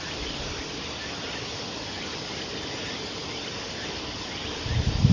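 Steady outdoor background hiss, with a few low thumps near the end.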